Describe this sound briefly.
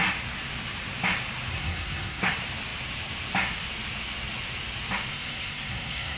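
Kato N scale model train running on Kato track: a faint steady whir under an even hiss.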